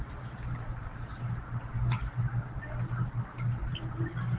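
Wooden stir stick stirring neem powder into oil in a plastic bucket: faint wet sloshing with light clicks of the stick against the bucket, over a low steady hum.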